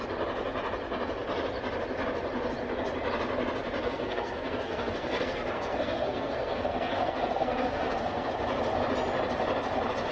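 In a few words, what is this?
steam train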